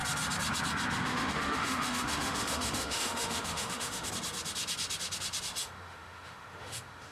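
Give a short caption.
1000-grit sandpaper rubbed by hand over the feather-fill G2 primer on a 1953 Ford F100's cab, in quick back-and-forth strokes.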